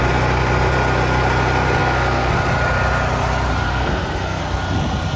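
Firman Dual Fuel portable generator's single-cylinder engine running steadily, with a thin, steady high whine over the engine note. The sound eases slightly near the end.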